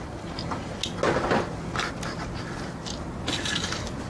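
Hard plastic transforming toy robot being handled and set down on a table: a few light plastic clicks and knocks, with a soft rustle near the end.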